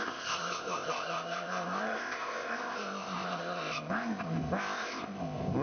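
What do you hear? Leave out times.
A vehicle engine revved hard and let fall again and again.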